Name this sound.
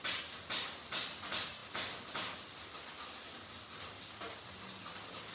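swishing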